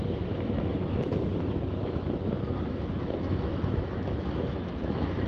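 Steady din of many distant fireworks and firecrackers going off at once across a city, a dense crackling rumble with no single bang standing out.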